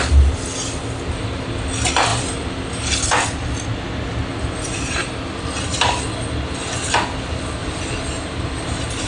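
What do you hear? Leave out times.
Metal utensils clinking and clattering against dishes and pans, about eight separate clatters, over a steady hum.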